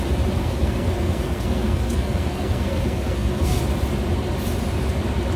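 A steady low rumble of kitchen background noise throughout, with a few faint soft handling sounds as kimchi is pressed by hand into a stainless steel pot.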